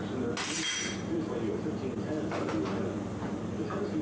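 A metal spoon scraped once across the rim of a small can, a short rasp about half a second in, followed later by faint light clinks of the spoon and can.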